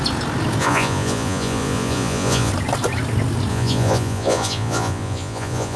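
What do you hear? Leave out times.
Wooden planks knocking and clattering together as scrap boards are lifted and dropped on a pile: a few sharp knocks.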